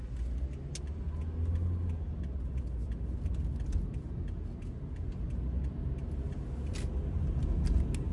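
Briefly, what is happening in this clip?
Car interior: a quiet steady hum while stopped.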